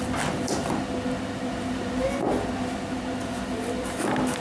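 Kitchen knife cutting courgette on a wooden cutting board: a few irregular knocks as the blade hits the board, the loudest about four seconds in.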